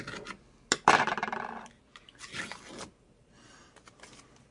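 Knife splitting and tearing the foil seal on a glass jar of cookie butter: a sharp click about a second in, then crinkling and scraping of the foil, with another scratchy patch a little later.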